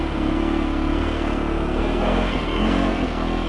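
Off-road vehicle engine running under load, its revs rising and falling a couple of times.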